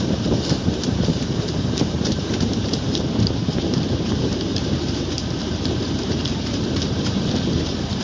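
Loud, steady rush of wind buffeting the microphone and water on a moving motorboat, with a fast crackling spatter of spray.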